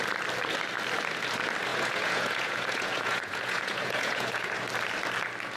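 A large audience of students clapping, a dense, even patter of many hands that holds steady for the whole stretch.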